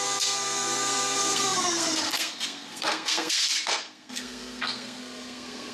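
A steady motor hum, typical of the air compressor that feeds the pneumatic brad nailer, winds down with a falling pitch about one and a half seconds in. The nailer fires with a sharp snap early on, and a run of sharp knocks and clicks follows as the pine frame is handled. After a cut near the end, a different steady hum sets in.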